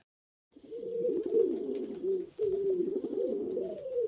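Several pigeons cooing, their calls overlapping, starting a little under a second in after a moment of silence.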